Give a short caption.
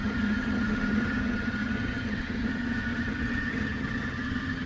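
In-car sound of a Citroën Saxo race car's four-cylinder engine held at high revs, around 6,500 rpm, under full throttle.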